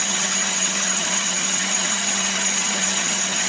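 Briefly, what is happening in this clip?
Chester DB10 bench lathe running at a steady speed with its chuck spinning: an even motor and gear whine over a constant low hum, unchanging throughout.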